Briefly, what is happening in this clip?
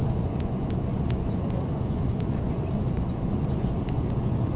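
Steady cabin rumble of an Airbus A340-600 in flight on its descent toward landing: the drone of its four Rolls-Royce Trent 500 engines and rushing airflow, heard from a window seat.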